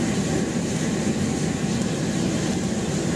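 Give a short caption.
Jumping-castle (bounce-house) blower forcing air into a wood-fired brick furnace: a steady rushing roar of fan and forced-draught flames.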